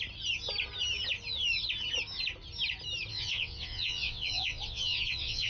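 A flock of two- to four-week-old game-fowl chicks peeping all at once: a steady, overlapping chorus of short, high cheeps that fall in pitch.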